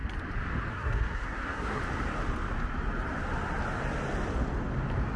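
City street traffic: a steady rush of passing vehicles over a low rumble, swelling in the middle as a vehicle goes by.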